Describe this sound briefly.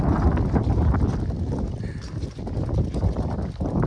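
Strong wind buffeting the microphone: a loud, gusting rumble that swells and drops.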